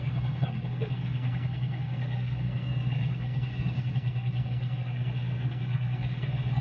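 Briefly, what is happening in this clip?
Diesel engine of a New Holland 8060 rice combine harvester running steadily as the machine is driven along a road, a loud, unbroken low drone.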